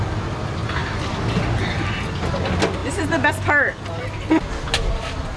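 Steady low rumble of a motor vehicle running nearby, with a brief voice about three seconds in and a few sharp clicks.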